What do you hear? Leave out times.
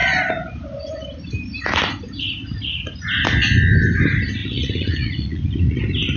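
Crows cawing again and again, with a few higher bird chirps, over a low rumble and a few sharp clicks.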